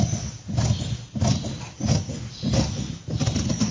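Fabric scissors snipping down through shirt cloth and fused interfacing, a steady run of cuts about one every two-thirds of a second.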